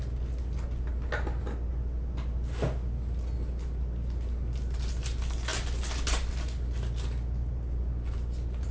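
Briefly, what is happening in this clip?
Foil trading-card packs crinkling and tearing open in the hands.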